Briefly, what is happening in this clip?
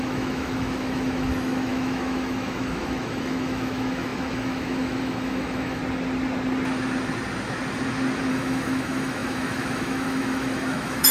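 Passenger train running on the rails, heard from aboard as a steady rumble that shifts abruptly several times.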